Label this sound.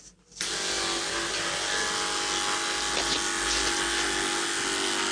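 hair clipper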